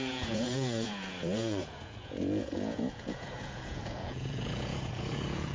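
Two-stroke enduro motorcycle engine being revved in several quick throttle blips, its pitch rising and falling each time, then running more steadily near the end.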